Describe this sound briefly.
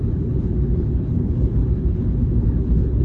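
Steady low rumble inside the cabin of an Airbus A321neo on its descent to land: airflow and the wing-mounted Pratt & Whitney PW1100G geared turbofans, heard from a window seat beside the engine.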